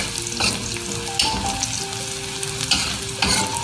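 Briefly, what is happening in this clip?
Metal spatula scraping and clanking against a steel wok as shallots, garlic, chilli and small dried anchovies stir-fry in hot oil.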